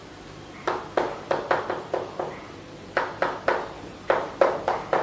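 Chalk tapping and scratching on a chalkboard as handwriting is written: about twenty short, sharp strokes in two quick runs, starting about half a second in, with a short pause around two and a half seconds in.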